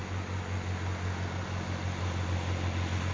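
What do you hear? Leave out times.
Darter Commander 100 light plane's single piston engine and propeller running with a steady low drone, growing gradually louder as the plane comes in low on approach to the runway.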